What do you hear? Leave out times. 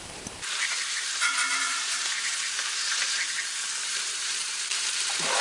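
Paneer, onion and capsicum sizzling in a hot non-stick pan on high flame with soy sauce just added, stirred with a wooden spatula that knocks and scrapes now and then.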